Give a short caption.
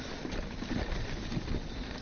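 Mountain bike riding on a dirt trail: wind rushing over the camera microphone, tyres rolling on rough ground, and frequent short rattles and knocks from the bike over bumps.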